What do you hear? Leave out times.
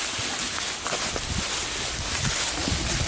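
Footsteps of a group walking through dry fallen leaves: continuous crunching and rustling, with wind and handling noise on the microphone.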